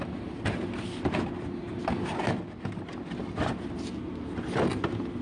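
Cardboard display pieces knocking and rubbing as a printed cardboard tower is fitted down into the slots of a cardboard base box: about five sharp knocks roughly a second apart, the loudest near the end.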